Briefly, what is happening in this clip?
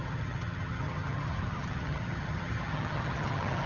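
Road traffic noise: a steady hum of passing cars that grows gradually louder.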